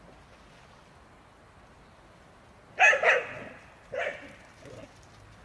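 A dog barks about halfway through: two quick barks, then a third and a fainter fourth.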